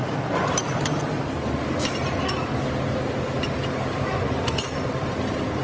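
Irregular sharp metal clinks, about six of them, as a steel hand tool and the hoist chain knock against the steel jaws of a stopped vertical lathe's chuck, over a steady workshop hum.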